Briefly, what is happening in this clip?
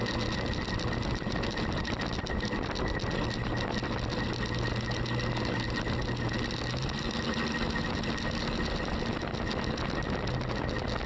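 Small-block Chevy 350 V8 of a custom trike running under way.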